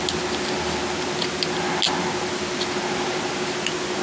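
A few small, sharp clicks as metal lens parts are turned and fitted together by hand, the loudest about halfway through, over a faint steady hum.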